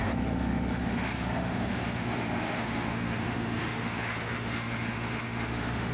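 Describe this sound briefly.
Tractor engine running steadily under load, driving a Farmi Profi CH27 PTO-driven wood chipper as branches are fed in and chips are blown out.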